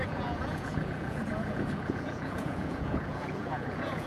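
Many voices chattering over a steady low machinery hum on a ship's deck.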